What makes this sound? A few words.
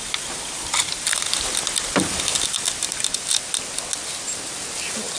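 camera handling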